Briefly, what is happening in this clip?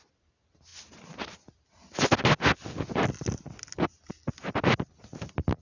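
Phone handling noise: irregular bursts of scratching and rubbing, in clusters with short pauses between them.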